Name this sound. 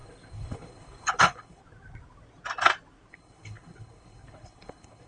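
circuit board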